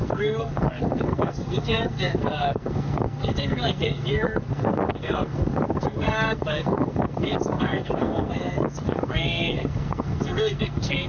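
People talking over the steady low hum of a boat's engine running.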